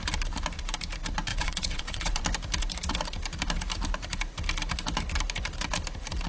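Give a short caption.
Fast, steady typing on a custom KBD75 mechanical keyboard with Gateron Clear linear switches, PBT keycaps and a bent steel case: a dense stream of keystroke clacks with a few brief pauses between bursts.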